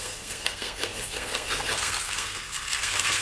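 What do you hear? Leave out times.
Plastic packaging of rolled oats crinkling and rustling, with scattered clicks and taps.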